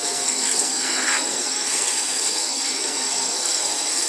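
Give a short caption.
A steady high-pitched buzz.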